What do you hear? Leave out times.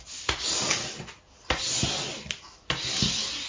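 Hands smoothing the protective release paper flat over the adhesive diamond-painting canvas.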